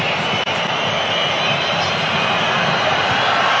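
Stadium crowd noise: the steady din of a large football crowd during a penalty kick. It grows a little louder near the end as the penalty goes in.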